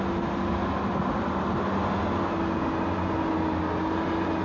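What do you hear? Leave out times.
Heavy diesel engines running with a deep rumble: a wheel loader working beside a dump truck.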